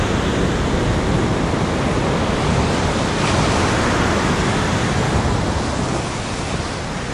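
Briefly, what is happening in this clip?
Ocean surf breaking and washing up on a beach: a continuous rush of waves that swells and eases.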